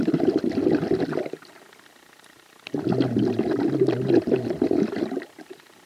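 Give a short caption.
Underwater breathing of the diver or snorkeler filming.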